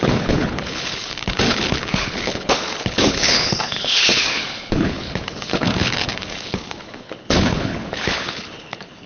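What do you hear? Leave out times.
Aerial fireworks display: a steady run of loud bangs as shells burst.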